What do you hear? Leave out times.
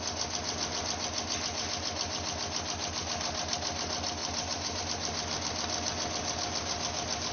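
Computerized pattern sewing machine stitching thick webbing strap, its needle running at a fast, steady, even rate.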